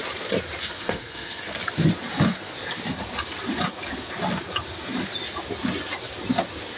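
Cattle eating cut green grass from a trough: irregular rustling, tearing and munching as they pull and chew the fodder, with two sharper clicks a little after half a second in.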